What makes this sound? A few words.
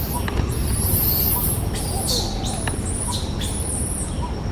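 monkey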